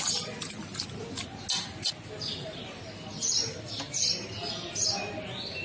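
Two sharp metal clinks about one and a half seconds in, with lighter taps before them, as metal utensils knock against a stainless steel serving bowl. Birds are chirping in the background after them.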